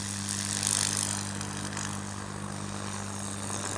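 Microwave-oven transformer humming steadily at high voltage while the current arcs and burns its way through wet plywood, with a dense hissing crackle. The hum cuts off at the very end as the transformer is unplugged.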